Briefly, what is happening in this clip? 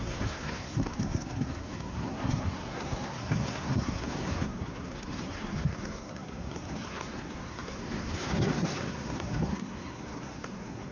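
Wind buffeting the microphone over choppy harbour water, with waves lapping. It is a rough, steady rush with no clear engine note, and its level shifts abruptly a couple of times.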